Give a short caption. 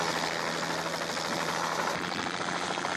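Light helicopter running on the ground, its engine and two-blade main rotor turning; the sound is loud and steady, with a constant low hum.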